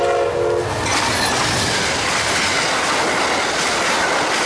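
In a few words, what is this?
train horn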